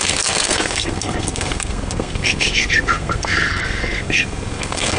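Clear plastic bags around model kit sprues crinkling and rustling as they are handled, loudest at the start, with a harsher rasping stretch in the middle.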